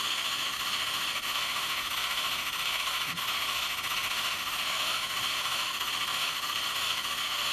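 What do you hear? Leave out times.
3D-printed pusher centrifuge model running, its plastic drive and spinning perforated basket making a steady, rapid mechanical clicking and whirring.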